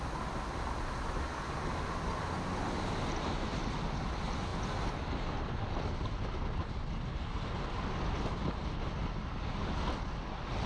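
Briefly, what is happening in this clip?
Steady wind rush and road noise from a moving car.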